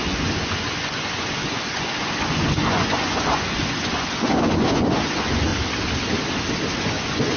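Steady heavy rain with rolling thunder, the rumble swelling about two and a half seconds in, again about four and a half seconds in, and once more near the end, picked up by a Ring doorbell camera's microphone.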